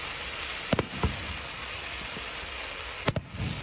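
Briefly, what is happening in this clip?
Aerial fireworks shells bursting with sharp booms.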